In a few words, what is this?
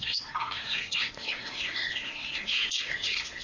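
finch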